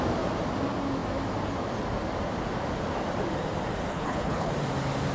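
Steady, even rushing background noise of an outdoor ambience, without any distinct events.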